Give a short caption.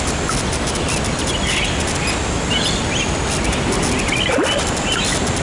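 A spinning reel being wound in while a hooked fish is played, giving many small, quick clicks. Short bird chirps are heard now and then.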